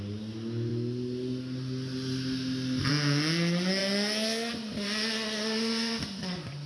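Yamaha YXZ 1000R side-by-side's three-cylinder engine through a Two Brothers aftermarket exhaust, accelerating hard with its note climbing. The climb breaks with a short drop at each upshift, three times, and the note settles lower near the end.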